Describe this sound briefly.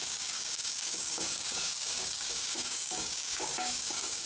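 Chopped shallots, tomato and spices sizzling steadily in hot oil as a spatula stirs and scrapes through them, with a few sharper knocks of the spatula against the pan.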